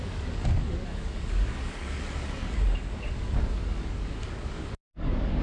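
Town street traffic: cars running past on the road, with two short knocks about a second and two and a half seconds in. The sound drops out briefly about four and a half seconds in, then the street noise resumes.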